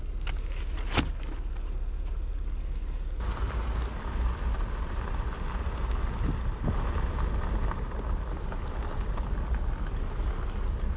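Wind rumbling on the microphone over a running Jeep Wrangler engine, with one sharp click about a second in. About three and a half seconds in, the sound turns to a louder, steadier hiss and rumble.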